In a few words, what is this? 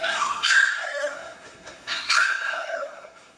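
dog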